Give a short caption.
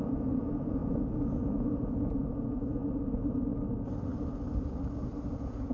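Steady wind rumble and tyre road noise on a bike-mounted action camera while riding a road bicycle at speed.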